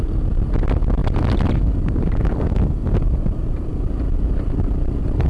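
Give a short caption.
Honda Big Red ATV's engine running under way over rough ground, its pitch dipping and rising a few times with the throttle. Short knocks and rattles are heard as the machine jolts over the ruts, with some wind on the microphone.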